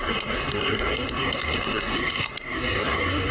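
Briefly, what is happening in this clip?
A GoPro camera tied to bicycle handlebars with a shoelace, rattling and vibrating against the bar as the bike rides over the road.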